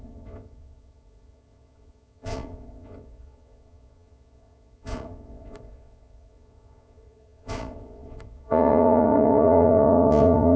Vieux-Lille, Lille, France - Lille bell
The Lille cathedral big bell. I ring it manually, making contacts in the electrical table, as the system is completely defective. Two monthes after, the second bell lost its clapper. Quite a dangerous place to record... This recording was made during the writing of a book about the Lille cathedral.